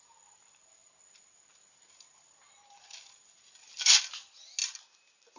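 Insects trilling steadily on one high note. Over it come a few short noisy sounds, the loudest about halfway through and two more soon after.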